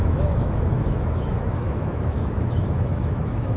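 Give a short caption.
Ford Mustang convertible's engine running at low revs, with a low rumble of wind on the exposed microphone, as the car rolls to a stop at the curb and idles.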